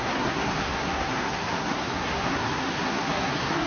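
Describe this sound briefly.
Steady rushing of monsoon waterfall and stream water.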